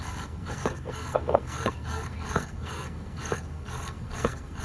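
Small hobby servos on the RC receivers buzzing and clicking as they swing their red arms back and forth in answer to the transmitter, with a quick, even pulsing of about four beats a second and scattered sharp clicks.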